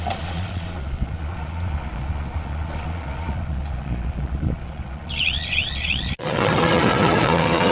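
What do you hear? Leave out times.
Diesel engine of heavy earthmoving machinery running with a low rumble and scattered metal clanks and knocks.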